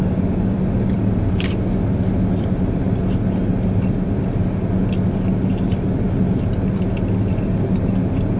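A person chewing food with the mouth close to the microphone, soft wet smacks and small clicks, one sharper click about one and a half seconds in. A steady low hum from inside the car runs underneath.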